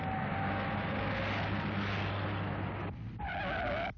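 A car driving fast with a steady rush of engine and road noise, then a wavering tyre screech near the end as it brakes hard to a stop.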